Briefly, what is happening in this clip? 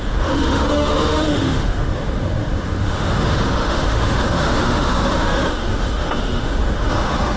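Motorcycle engine running under way, with heavy wind rumble on a helmet-mounted microphone.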